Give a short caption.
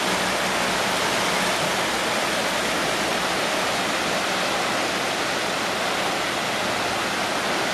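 Rain-swollen creek in flood, its muddy water rushing past in a steady, even rush of noise.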